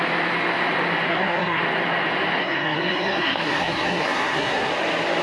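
Toronto Rocket subway train pulling out of the station and running away along the track: a steady, even noise of the train with a constant low hum.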